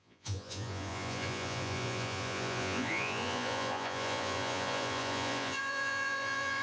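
A router table's router and its dust extraction switch on about half a second in with a loud, steady machine noise. The router's pitch rises around three seconds in as the cutter speed is built up, and from about six seconds a steady high whine sets in as the bevel cutter runs at speed with the board being fed through.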